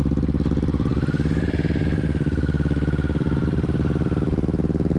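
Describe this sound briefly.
Motorcycle engine running steadily at low speed while riding.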